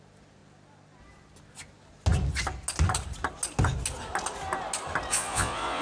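Table tennis rally: a plastic ball clicking sharply off rackets and table in quick, irregular succession. It starts about two seconds in after near silence, and the first hit is the loudest.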